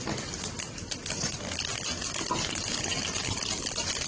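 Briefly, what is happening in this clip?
Cumin seeds sizzling and crackling in hot oil in a kadai as a tadka is tempered, with a steady hiss and many quick, irregular pops.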